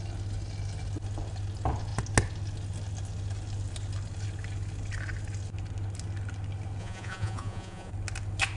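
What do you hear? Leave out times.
Small clicks and knocks of hands working with objects.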